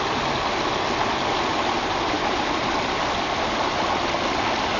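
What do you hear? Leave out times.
Papermill Creek flowing over rocks.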